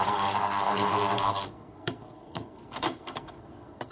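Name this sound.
demagnetizer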